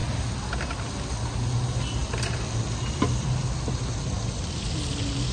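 Meat and potatoes frying in oil in a large wok-style pan, a steady sizzling hiss, over a low steady rumble with a few light clicks.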